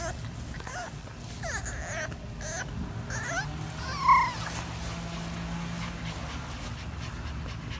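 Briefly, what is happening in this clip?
French bulldog puppy whimpering.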